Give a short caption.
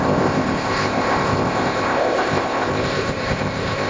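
Onboard sound of a Skywalker FPV foam plane in flight: wind rushing over the camera microphone with the electric motor and propeller whining.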